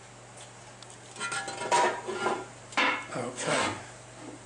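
Ford Model A cast-iron cylinder head being set down onto the bare engine block: metal clattering and scraping, with two sharp clanks about two and three seconds in.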